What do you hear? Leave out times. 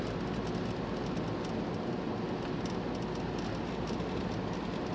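Steady road and engine noise inside a van's cabin as it drives at speed along a highway, running evenly with a faint hum throughout.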